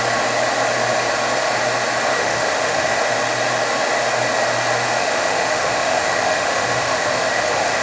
Sound effects > Objects / House appliances
MACHAppl-Samsung Galaxy Smartphone, CU Revlon Hair Dryer, On, Run at Low Speed, Off Nicholas Judy TDC
A revlon hair dryer turning on, running at low speed and turning off.